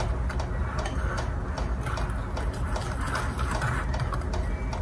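Wire balloon whisk stirring egg yolks, sugar and cornstarch in a bowl, its wires ticking faintly and steadily against the bowl's sides.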